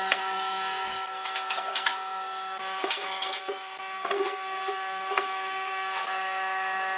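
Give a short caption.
A steady buzzing hum held on one pitch, with scattered light taps and scrapes as glue is brushed onto pine boards.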